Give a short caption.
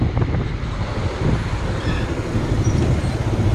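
Motorcycle riding in city traffic, its engine running steadily under wind buffeting the microphone.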